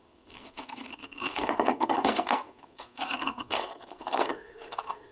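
Pinking shears (zigzag-blade scissors) cutting through paper, a run of short snipping strokes. The cutting starts about a second in and comes in a few bursts with brief pauses between them.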